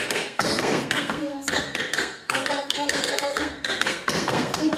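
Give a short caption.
Tap shoes' metal taps striking a hard floor in a quick, continuous run of clicks and stamps, the rhythm of repeated Buffalo time steps (spank heel, step, fall-lap, shuffle change).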